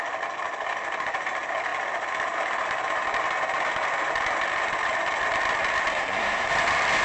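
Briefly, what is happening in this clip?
Homemade compressed-air model radial aircraft engine (aluminium cylinders, brass pistons) running with its wooden propeller spinning.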